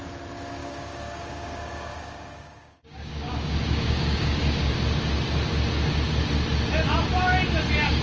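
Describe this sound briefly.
Aerial ladder fire truck's engine running steadily while the ladder is worked, a continuous hum with a few faint clicks.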